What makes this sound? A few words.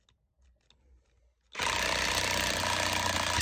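impact wrench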